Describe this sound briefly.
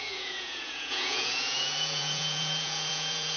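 Angle grinder with a cutting disc starts up and runs at full speed, its steady whine mixed with the hiss of the disc cutting ceramic tile.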